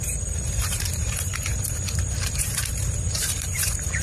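Dry palm fronds and leaf litter rustling and crackling faintly as a baby monkey crawls through them, with a few sharp snaps, the loudest about one and a half seconds in and again near three and a half seconds. A faint steady high-pitched tone runs underneath.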